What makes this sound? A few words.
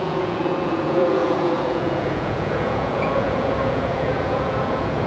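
race car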